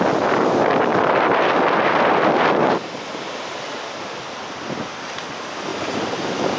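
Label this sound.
wind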